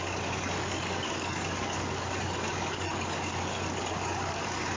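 Engine of the pile-boring rig's machinery running steadily at a constant speed.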